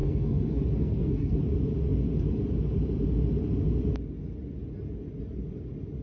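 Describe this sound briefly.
Airliner cabin noise heard from a window seat: a steady, loud low rumble of jet engines and airflow.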